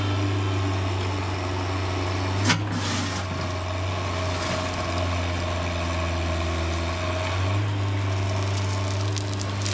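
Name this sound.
mini excavator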